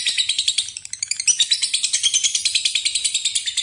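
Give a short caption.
Male lovebird giving the long 'ngekek' chatter.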